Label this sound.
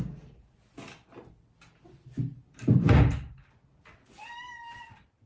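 cat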